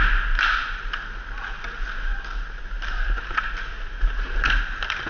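Inline skate wheels rolling on a rink floor, a steady rolling hiss with sharp scraping strides about twice a second near the start and again near the end.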